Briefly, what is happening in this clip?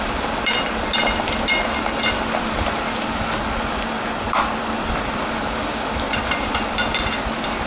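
Spoon stirring a soy-sauce and sugar seasoning mixture in a pan, with a light sizzle over a steady low hum.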